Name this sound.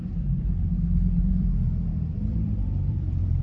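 vehicle engine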